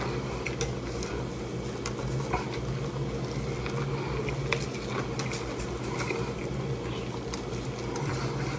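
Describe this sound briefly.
Chewing and squishing of a mouth crammed full of tacos, with scattered short sharp clicks, over a steady low hum.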